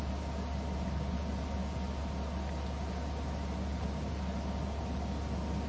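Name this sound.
rumble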